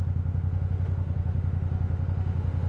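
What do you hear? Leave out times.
2018 Yamaha MT-07's parallel-twin engine with an Akrapovic titanium exhaust, running at steady revs.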